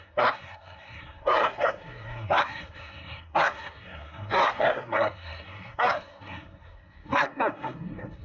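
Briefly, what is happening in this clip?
Dogs barking.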